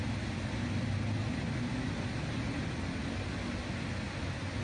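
Steady rushing background noise with a low motor hum that swells about a second in and then slowly fades.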